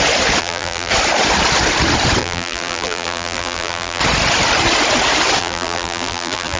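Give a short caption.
Canyon stream flowing: a steady rush of running water.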